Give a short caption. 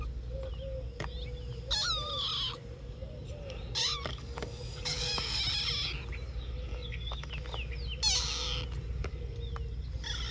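Tabby kitten meowing repeatedly while being petted: about a dozen short, high calls, several falling in pitch.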